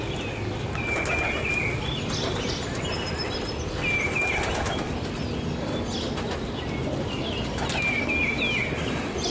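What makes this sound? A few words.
pigeon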